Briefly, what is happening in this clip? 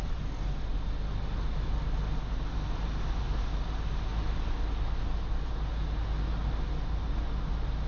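Inside the cab of a camper van with a Ford 2.0 diesel engine, driving at a steady pace: a continuous low engine and road rumble.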